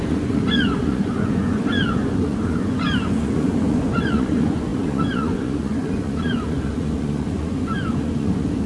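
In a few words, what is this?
bird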